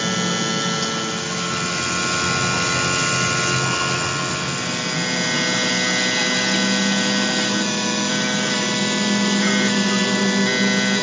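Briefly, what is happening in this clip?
Steady machine hum from an air compressor feeding a gravity-feed paint spray gun, with the gun's high airy hiss on top.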